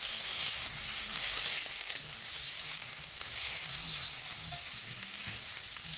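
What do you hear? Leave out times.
Largemouth bass fillets frying in butter in a cast iron skillet: a steady hiss with scattered pops.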